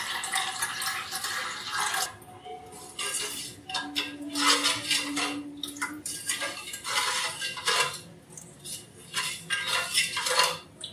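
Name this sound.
stirring bowl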